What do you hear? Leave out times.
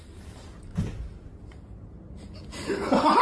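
A person's loud laughter.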